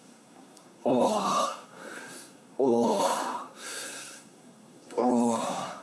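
A man groaning in pain three times, each groan starting suddenly and falling in pitch, with a harsh breathy edge. It is the distress of a stomach burning after eating a superhot Armageddon chilli.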